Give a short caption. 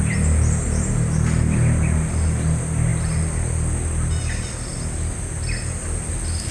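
Forest ambience.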